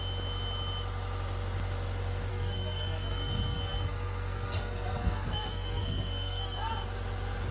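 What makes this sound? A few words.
crane alarm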